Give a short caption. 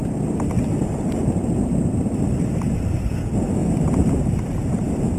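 Steady low rumble of a mountain bike riding fast over a rough dirt trail, with wind buffeting the mounted camera's microphone and a few faint clicks and rattles from the bike.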